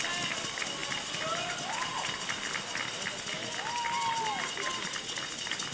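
Dancers' heeled shoes clicking and shuffling as many people walk across a wooden ballroom floor, over a crowd murmur, with a few drawn-out calls from the audience.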